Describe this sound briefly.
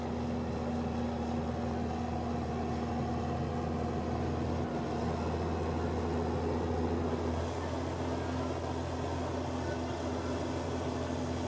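John Deere tractor's diesel engine working hard under heavy load as it pulls a tillage implement through stubble.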